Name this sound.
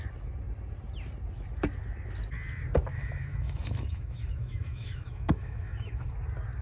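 hoe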